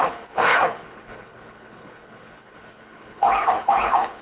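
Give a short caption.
FoxAlien CL-4x4 CNC router's stepper motors jogging the axes.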